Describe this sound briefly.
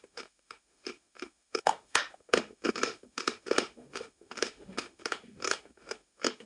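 Chalk being bitten and chewed, close-miked at the mouth.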